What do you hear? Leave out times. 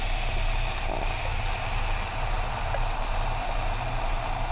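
Carbonated soft drink fizzing in a glass.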